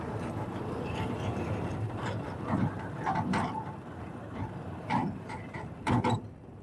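Motorcycle engine of a bike trolley (a motorcycle converted into a three-wheeled cargo carrier) running as it drives slowly over rough ground. Several sharp knocks and clatters come in the second half, the loudest pair near the end, before the sound drops off.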